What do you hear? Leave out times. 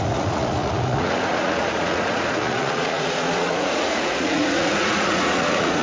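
Drag racing cars' big V8 engines revving hard during a burnout.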